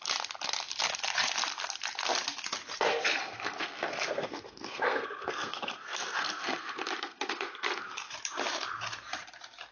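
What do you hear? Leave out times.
Cardboard and paper packaging of a webcam box being handled and pulled apart: crinkling, rustling and tearing with many small clicks and scrapes.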